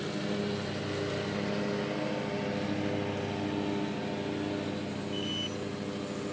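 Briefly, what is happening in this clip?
Cordless drill running steadily, spinning up an RC autogyro's rotor through a plastic prerotator spinner on the rotor hub.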